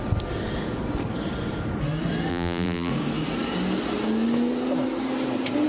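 Helicopter turboshaft engines heard from inside the Mi-8AMTSh's cockpit, spooling up: from about one and a half seconds in, a whine climbs slowly and steadily in pitch over a steady rumble.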